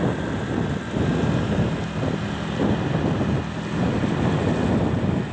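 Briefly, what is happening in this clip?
Wind buffeting the microphone of a moving motorcycle, with the motorcycle's engine and tyres running underneath at a steady speed.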